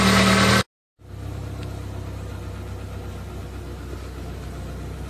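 Car engine idling steadily, close up at first. After a brief cut to silence it is heard again, quieter and muffled from inside the cabin, just started cold, with a light click near the end.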